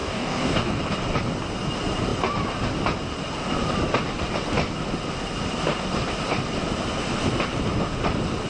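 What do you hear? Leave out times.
Passenger train running along the track, heard from an open coach window: a steady rumble of the coaches with frequent irregular clicks of the wheels over rail joints.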